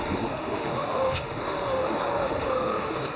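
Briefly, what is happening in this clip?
Brushed electric motor and drivetrain of a 1:10 scale Axial SCX10ii RC rock crawler whining.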